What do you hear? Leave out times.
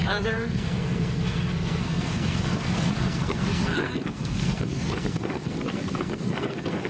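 A vehicle's engine idling with a steady, even hum. A few brief, higher wavering sounds come over it now and then.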